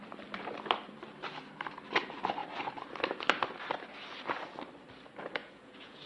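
Irregular light clicks, taps and rustles of people shifting and handling papers and small items, with footsteps as someone walks away from a podium.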